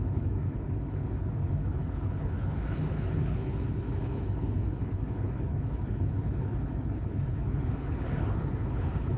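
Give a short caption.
Car driving through city streets: steady engine and road rumble.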